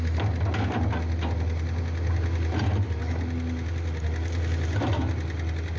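Matador ME220 excavator's diesel engine running steadily while it digs. Several knocks and scrapes come and go as the bucket and arm work the soil.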